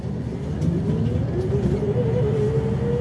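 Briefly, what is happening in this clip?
Interior sound of a Scania OmniLink I city bus pulling away.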